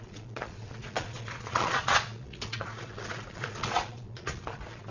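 Plastic film being torn and peeled off a foam tray of raw chicken breasts, crinkling and crackling in irregular bursts, loudest about two seconds in.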